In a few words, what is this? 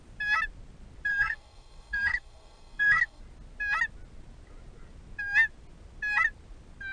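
goose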